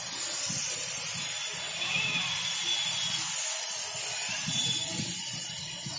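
Compressed-air spray gun hissing steadily as it sprays the final glossy lacquer (glazing) coat onto wooden door panels.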